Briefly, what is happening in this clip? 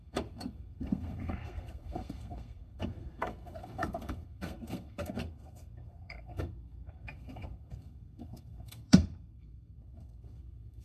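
Irregular clicks, knocks and rubbing of hand work on the fuel-line hoses and plastic retaining clips at the fuel filter under the car.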